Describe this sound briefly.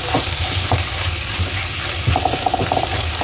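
Diced chicken breast and onions sizzling in a nonstick frying pan with salt, pepper and turmeric, frying to release the spices' aroma, while a spatula stirs and scrapes them.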